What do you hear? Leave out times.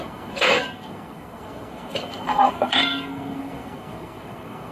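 A glass pot lid and a stone-coated non-stick frying pan being handled, clanking and clinking against each other in irregular knocks, several of them ringing briefly.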